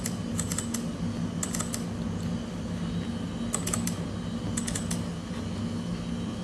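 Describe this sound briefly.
Computer keyboard keys clicking in short irregular groups of two to four presses, over a steady low hum.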